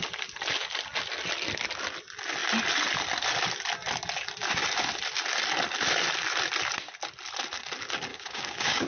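Plastic instant-noodle packet crinkling as it is handled, with dense rustling and small clicks. It quietens about three-quarters of the way through, as the noodle block is tipped into the pan.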